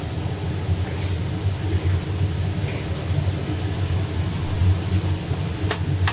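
Wooden paddle stirring and scraping a dry mix of sliced nuts and purple rice around a large steel wok, with a few sharp scrapes or clinks against the metal, about a second in and twice near the end. A steady low rumble runs underneath throughout.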